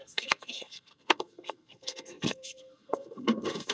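Handling noise from a trading-card box and the cards in it: a string of sharp clicks and taps with short scrapes between them as cards are pulled from the box.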